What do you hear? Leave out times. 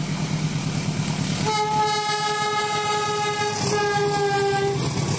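Diesel locomotive approaching on an Indonesian main line. Its horn sounds one short blast.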